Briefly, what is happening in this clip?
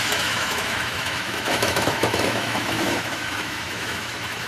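HO scale model train rolling past on curved track: a steady rattling hiss of its wheels on the rails that fades as the train moves away.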